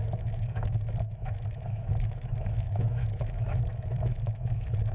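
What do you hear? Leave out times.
Cyclocross bike riding over a rough dirt and leaf-covered trail, heard through a handlebar-mounted camera: a steady, loud low rumble of the ride with frequent small rattles and clicks from the bike and ground.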